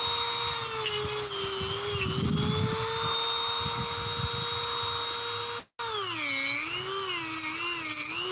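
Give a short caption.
Handheld Dremel rotary tool running at high speed while carving wood: a steady whine whose pitch dips and wavers again and again as the bit bites into the wood and the motor bogs under load.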